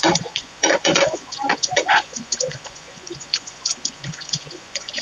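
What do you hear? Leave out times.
Perforated steel skimmer clicking and scraping against a nonstick frying pan as pieces of bottle-gourd snack are turned over in hot oil, in a few scattered knocks with small crackles from the frying oil between them.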